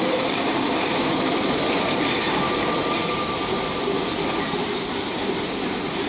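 Geared steam locomotive and its train running past, a steady loud mechanical noise that eases off a little. A faint high squeal sounds in the middle.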